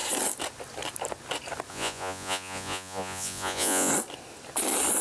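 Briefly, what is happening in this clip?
Close-miked eating of jjajangmyeon: wooden chopsticks stir the noodles in black bean sauce.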